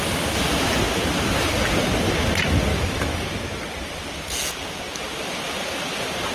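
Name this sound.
ocean waves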